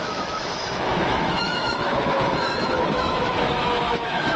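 MBTA Red Line subway train rolling past close by: steady wheel and rail noise with a faint whine over it.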